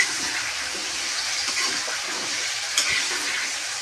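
Diced potatoes frying in oil in a metal kadhai, a steady sizzle, with a metal spoon clicking and scraping against the pan near the start and again about three seconds in.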